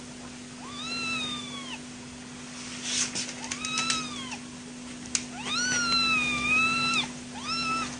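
Month-old kittens mewing: four high, arched mews, the third the longest, over a steady low hum.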